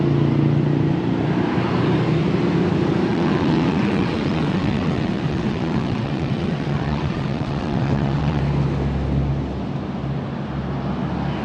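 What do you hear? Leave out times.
Road traffic on a busy city street: a steady hum of engines and tyre noise.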